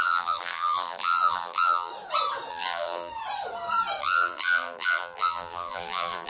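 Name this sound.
dog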